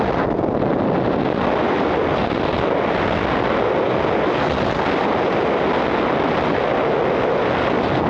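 Steady roar of freefall wind rushing over a skydiver's camera microphone.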